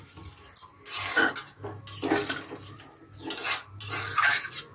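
Metal spatula stirring a watery vegetable curry in a metal kadai, scraping against the pan in about five short strokes.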